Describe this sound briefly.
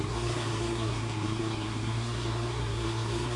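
Dirt bike engine running at a low, fairly steady speed while being ridden, its note holding nearly even throughout.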